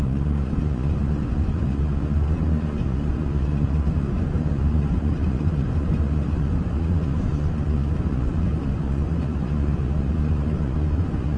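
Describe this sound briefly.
Airbus A380 cabin noise on descent, heard from a window seat over the wing: a steady low rumble of the Rolls-Royce Trent 900 engines and airflow over the airframe.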